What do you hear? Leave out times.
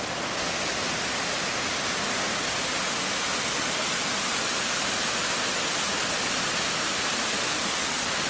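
A waterfall, water pouring steadily into a pool, a continuous even hiss with no break.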